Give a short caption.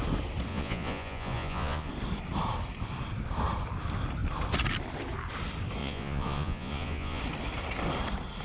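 Mountain bike descending a dirt and rock trail: wind buffeting the microphone and a constant low rumble from the tyres.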